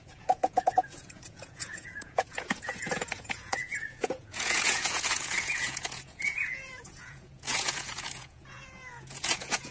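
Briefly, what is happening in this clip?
Dry straw rustling and crackling in several bursts as it is handled, with sharp clicks and knocks in between and short, high animal calls.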